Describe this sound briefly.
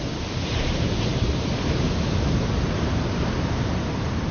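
Wind blowing across the microphone over surf breaking on the beach: a steady rushing noise with heavy low rumble from the wind.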